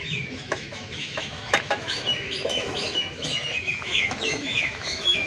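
Small birds chirping over and over, with a few light clicks of a metal spatula against a wok.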